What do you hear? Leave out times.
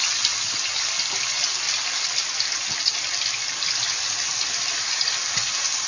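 Bean sprouts sizzling as they are stir-fried in oil in a wok, with a metal spatula scraping and tapping against the pan.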